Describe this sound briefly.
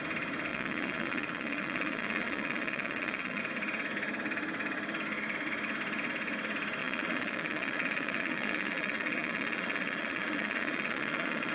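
Steady mechanical whir with a hiss, level and without change.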